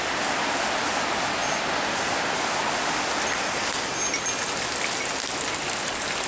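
Steady rush of water flowing over the rocks of a shallow stream, with scattered snaps and rustles of footsteps through dry undergrowth from about three and a half seconds in.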